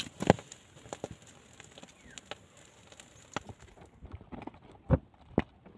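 Wood fire crackling and popping under a turtle roasting in its shell. About four seconds in this gives way to a few sharp knocks as the charred shell is broken open with a knife and by hand.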